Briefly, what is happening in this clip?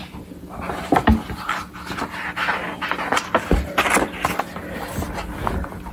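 Picture book being handled and its page turned.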